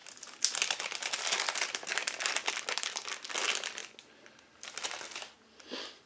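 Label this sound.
plastic bag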